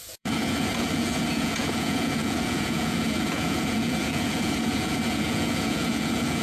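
A kitchen appliance fan hums steadily, with a constant low tone over an even whoosh, starting abruptly under half a second in; two faint clicks sound soon after.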